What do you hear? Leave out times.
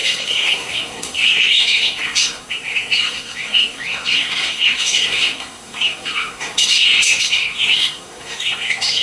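Small parrots chattering and squawking in a dense, high twitter, in spells broken by short lulls, played from a computer.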